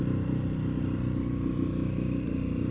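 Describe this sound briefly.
Small outboard motor on an inflatable boat running steadily at cruising speed.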